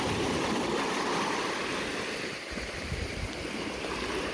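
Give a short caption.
Small sea waves breaking gently on a sandy beach and washing up the shore.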